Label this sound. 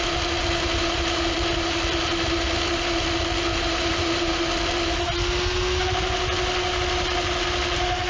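magnetic drill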